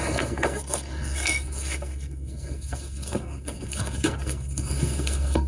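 A plastic piece at a Honda Odyssey's engine mount being worked loose by hand: irregular clicks, knocks and scrapes of plastic against metal, with a few sharper clicks. A steady low hum runs underneath.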